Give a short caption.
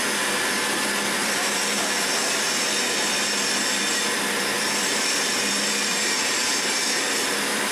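CNC roll turning lathe cutting grooves in a steel roll: a loud, steady rushing machine noise with a constant low hum.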